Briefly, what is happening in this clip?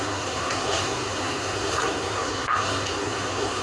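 Scattered knocks and clinks of kitchen ware as peeled shrimp are handled on a wooden chopping board and put into a porcelain bowl: about seven in all.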